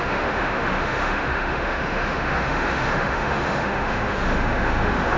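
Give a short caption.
Lorry's diesel engine running, heard inside the cab as the truck creeps across an icy, snow-packed yard.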